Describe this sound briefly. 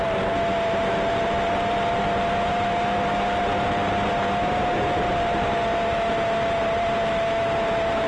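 O.S. .55AX two-stroke glow engine of a model airplane running at steady throttle in flight. It is a loud, high-pitched buzzing whine that holds nearly one pitch over a constant rushing hiss.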